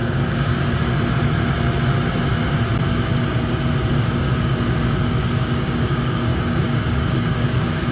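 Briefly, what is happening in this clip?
Forced-air burner firing a tilting hearth furnace.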